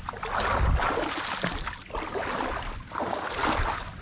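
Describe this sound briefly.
Shallow water sloshing and swishing around a person's legs as they wade slowly.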